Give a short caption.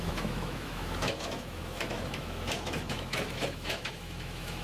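JCB backhoe loader's diesel engine running steadily, a low even drone.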